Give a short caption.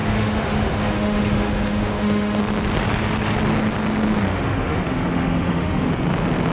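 Onboard sound of a HobbyZone Super Cub RC plane in flight: its electric motor and propeller hum steadily, with wind buffeting the on-board camera's microphone.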